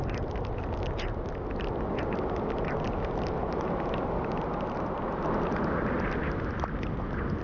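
Strong wind buffeting the microphone in a heavy downpour: a dense, steady low rumble with many small ticks of raindrops striking through it.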